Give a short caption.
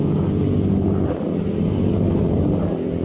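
Pilot boat's engines running hard at speed: a steady engine drone over the rush of its churning wake.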